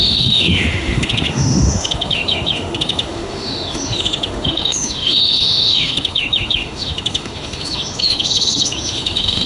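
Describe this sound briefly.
Finches singing almost without pause: quick high twittering phrases and buzzy trills, one after another.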